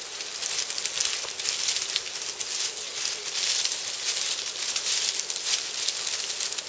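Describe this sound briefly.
A wild turkey's footsteps crunching and rustling through dry leaf litter, in irregular crackles.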